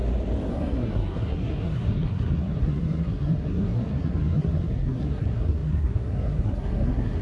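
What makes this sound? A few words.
car wash dryer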